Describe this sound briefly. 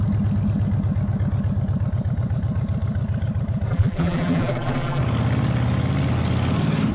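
Chopper motorcycle engine running steadily at road speed, heard from the saddle.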